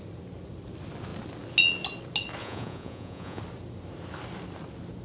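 Three quick, light clinks about one and a half seconds in, each with a brief ringing tone: a paintbrush tapped against the rim of a glass rinse-water jar.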